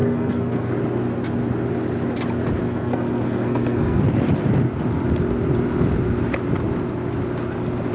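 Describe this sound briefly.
A boat engine runs at a steady pitch under wind on the microphone and water noise.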